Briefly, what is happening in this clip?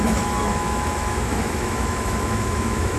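Keikyu 600 series electric train running at speed: a continuous rumble of steel wheels on rail under a steady whine, broken by occasional knocks over rail joints.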